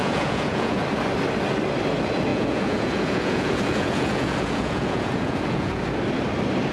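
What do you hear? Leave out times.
Freight train of autorack cars rolling past: steady wheel-on-rail noise with clickety-clack from the cars' wheels over the track.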